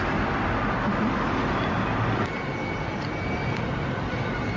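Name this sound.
traffic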